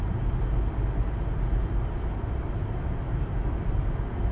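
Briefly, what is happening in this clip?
Steady engine and road rumble heard inside the cabin of a moving Maruti Suzuki Baleno, heaviest at the low end.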